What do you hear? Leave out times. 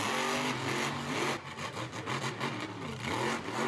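Monster truck engines revving hard, the pitch climbing and falling again and again as the throttle is worked, in short stretches broken by sudden cuts.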